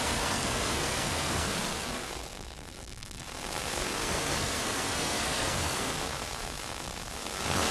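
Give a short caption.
Loud, distorted wall of noise like static, made by dozens of video soundtracks layered on top of one another into a dense din with no sound standing out.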